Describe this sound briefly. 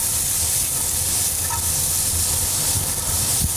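Sliced carrots sizzling in olive oil in a frying pan while being stirred with a spatula.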